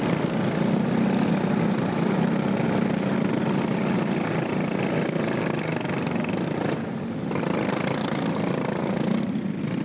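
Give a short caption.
Go-kart engines running on a race track, a steady buzz of several small engines at speed.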